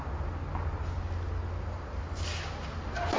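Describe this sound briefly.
A tennis ball bouncing faintly a couple of times on a clay court.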